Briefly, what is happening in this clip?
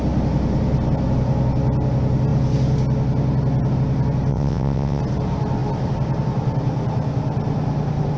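Mercedes-Benz Citaro G articulated bus's diesel engine idling steadily while the bus stands still.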